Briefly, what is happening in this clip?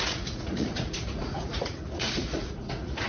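Bullmastiff puppies playing on a concrete floor: scattered light clicks and scuffles of paws and toys.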